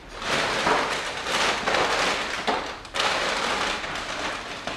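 Plastic grocery bags crinkling and rustling as groceries are unpacked from them, loudest in the first three seconds with a short break near the middle.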